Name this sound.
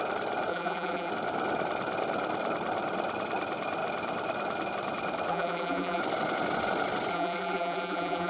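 gas burner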